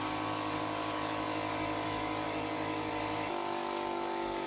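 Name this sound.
sander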